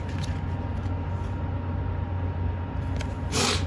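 Tarot cards being handled during a flip-through: faint soft clicks over a steady low hum, and one brief swish of a card being slid or turned about three and a half seconds in.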